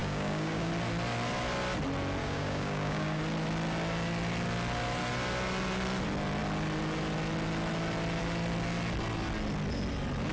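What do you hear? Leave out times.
Porsche Cayman engine heard from inside the cockpit, accelerating hard through the gears.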